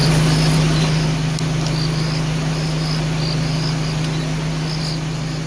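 Crickets chirping, short high chirps repeating irregularly, over a steady low hum, the whole slowly fading out.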